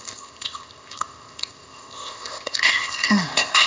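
Metal forks clinking and scraping on ceramic plates as spaghetti is eaten, with soft mouth sounds of eating. Several sharper clinks come about three seconds in, along with a brief hum of a voice.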